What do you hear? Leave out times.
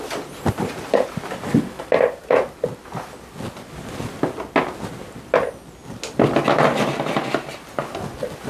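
Hard firework stars being laid one by one into the paper half-shell of a shakudama firework shell: irregular small clicks and light knocks as the pellets touch each other and the paper casing.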